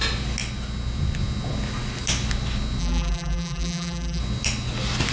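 Three short, sharp clicks of metal dissecting instruments (forceps and scissors) working on a tissue specimen, spaced about two seconds apart with the middle one the loudest, over a low steady hum.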